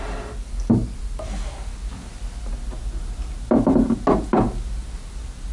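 A wooden desk drawer pulled open with a single knock, then a quick run of about five wooden knocks and clunks as objects in the drawer are handled and a hammer is taken out.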